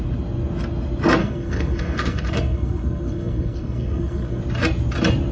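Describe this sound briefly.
Oil pan of a Harley-Davidson Twin Cam being wiggled by hand to free it from under the bike, giving a few scattered metal knocks and clatters.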